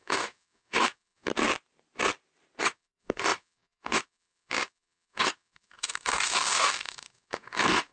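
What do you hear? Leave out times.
Close-up sound of someone eating crunchy biscuits.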